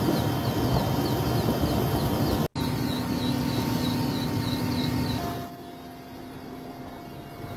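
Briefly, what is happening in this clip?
Helicopter turbine and rotor noise, heard close up as if inside the cabin.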